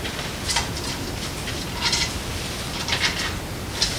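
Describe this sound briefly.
A pet rabbit's claws scratching and shuffling on a wooden workbench as it is set down and moves about: short, scattered scratchy sounds.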